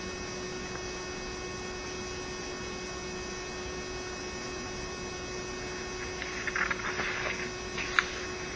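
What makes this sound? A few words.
electrical hum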